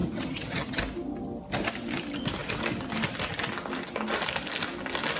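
Plastic bag of shredded cheese crinkling and rustling as it is handled and torn open, a dense run of crackles that eases briefly about a second in and is busiest near the end.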